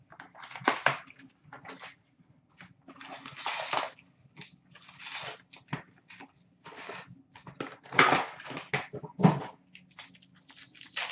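Hobby box of trading card packs being opened by hand: a series of short crinkling, tearing bursts as the box lid and pack wrappers are pulled open, the loudest about eight seconds in.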